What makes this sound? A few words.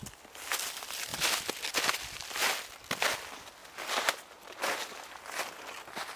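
footsteps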